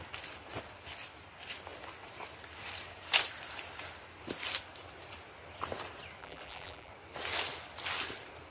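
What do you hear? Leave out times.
Footsteps on dry dirt and leaf litter close by.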